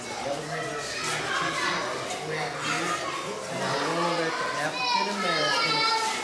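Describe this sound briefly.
Many children's voices chattering and calling out together, mixed with adults talking.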